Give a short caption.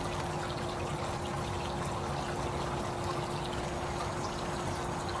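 Steady rushing noise, even and unbroken, with a constant hum running underneath.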